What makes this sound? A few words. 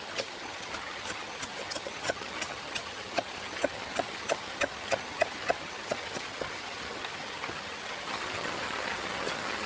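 knife chopping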